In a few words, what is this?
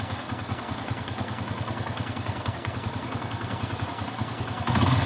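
motorcycle engine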